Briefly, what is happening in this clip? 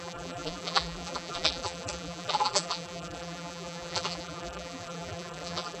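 Typing on a computer keyboard: short, irregular bursts of keystrokes with pauses between them.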